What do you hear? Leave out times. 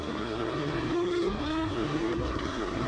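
Triumph Daytona 675R's 675cc inline-three engine at racing revs, its pitch sinking into the corners and climbing again on the throttle, with sudden drops in pitch at each upshift.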